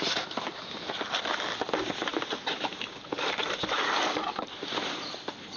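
Light rain dripping and pattering in irregular clicks. About three and a half seconds in, the lid of a cardboard box of matches is slid off with a short scrape.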